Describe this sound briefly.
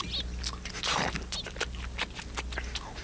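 People eating: chewing, smacking and crunching food, with many short irregular clicks, over a steady low hum.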